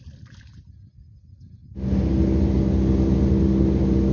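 A small splash as a released fish goes back into the water, then, about two seconds in, a motorboat's engine running loud and steady at speed, with the rush of the boat moving through the water.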